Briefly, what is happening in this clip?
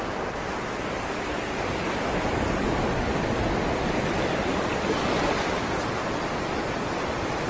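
Steady rushing noise of churning sea water and wind, rising and falling gently with no distinct events.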